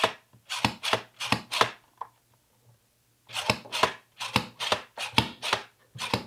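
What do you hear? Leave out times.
Whole white button mushrooms pushed one after another through an upright plunger-style slicer.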